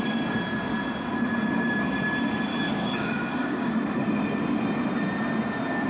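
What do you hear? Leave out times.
Nice line 2 tram running past close by.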